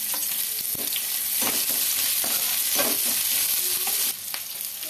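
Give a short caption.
Chopped onions and tempering spices sizzling in hot oil in a small aluminium pan, with a spoon scraping as it stirs them.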